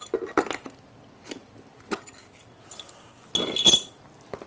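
Hand-handling of PVC pipe fittings and a can of PVC primer on cardboard: scattered light clicks and knocks, then a louder scrape with a thin squeak a little before the end.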